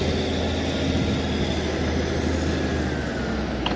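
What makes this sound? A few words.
wheel loader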